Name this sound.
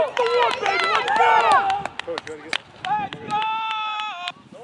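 cheering men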